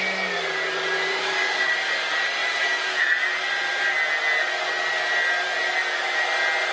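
Dr. Mad Thrust 68 mm ten-blade electric ducted fan on a 6-cell battery running at a steady high whine, then spooling down with a quickly falling pitch near the end as the throttle is cut.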